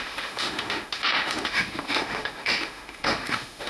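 Clicks and rustling of multimeter test leads being handled and their plugs pushed into the meter's jacks, with a few sharp clicks about a second in and near three seconds.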